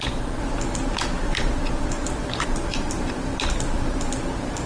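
Computer mouse and keyboard clicking: sharp single clicks at irregular intervals, roughly one or two a second, while faces are picked on a mesh.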